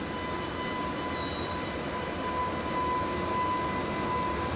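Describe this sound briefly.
EH500 electric freight locomotive hauling a container train at low speed: a steady whine over a running rumble, growing louder as it comes closer.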